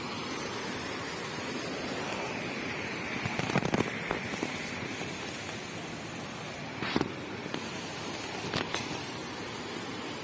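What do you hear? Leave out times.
Muddy, rain-swollen mountain stream rushing over rocks: a steady noise of flowing water.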